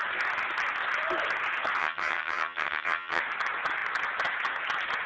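Audience applauding, breaking out suddenly and holding steady and loud, with a voice heard briefly in the crowd about one and a half seconds in.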